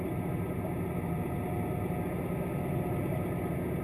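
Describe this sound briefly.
A vessel's engine running steadily, heard underwater: an even, low drone that doesn't change.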